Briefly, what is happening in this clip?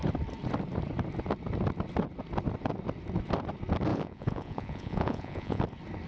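Wind buffeting the microphone of a handlebar-mounted action camera on a road bike at about 35 to 40 km/h, over the rumble of narrow road tyres on asphalt. Frequent small knocks and rattles come from road vibration.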